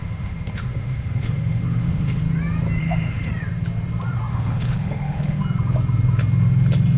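A cat meowing faintly a few times, the clearest call about two and a half seconds in, over small wet clicks of someone eating fish and rice by hand and a low steady hum.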